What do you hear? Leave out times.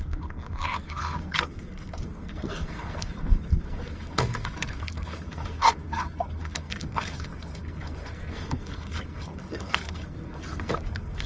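Water sloshing and trickling against a fishing boat's hull, with scattered short knocks and clicks and a low steady hum underneath.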